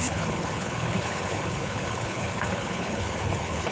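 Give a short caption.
Wooden spoon stirring a pork and vegetable stew in a metal pot, with a few light knocks of the spoon against the pot over a steady background hum.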